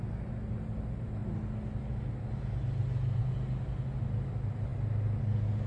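Steady low hum of a running motor, its pitch unchanging.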